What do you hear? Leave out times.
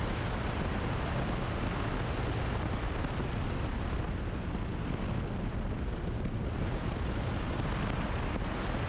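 Motorcycle riding at a steady road speed: the engine's drone mixed with heavy wind buffeting on the microphone, a steady deep rumble.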